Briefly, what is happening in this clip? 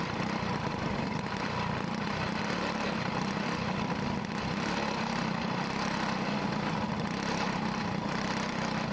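Caged dirt-track racing kart's small engine running steadily at racing speed, recorded from the onboard camera on the kart.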